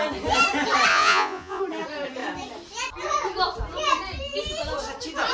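Several adults and children talking at once, their voices overlapping in lively chatter.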